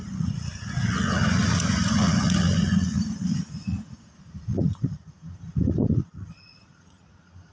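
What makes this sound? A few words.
train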